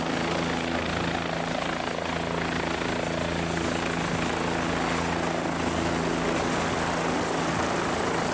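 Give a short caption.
Helicopter running on the pad with its main rotor turning: a loud, steady noise of turbine and rotor with a low hum underneath.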